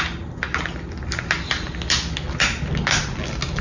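A toy blind pack being opened and handled by hand: a string of sharp, irregular crackles and clicks from the packaging.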